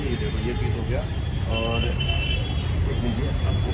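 Steady low background rumble with faint voices of people talking in the background.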